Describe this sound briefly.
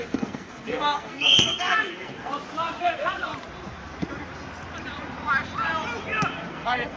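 Voices of players and spectators calling out and talking around a football pitch, with the occasional knock of the ball being kicked.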